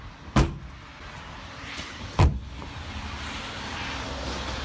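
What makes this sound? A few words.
compartment door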